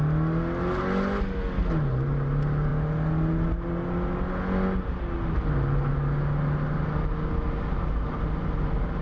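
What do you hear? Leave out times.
Mazda MX-5's four-cylinder engine heard from inside the car over steady road and wind noise.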